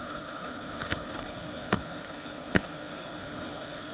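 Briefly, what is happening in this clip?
Steady faint hiss and hum, broken by about half a dozen short, sharp clicks at irregular intervals.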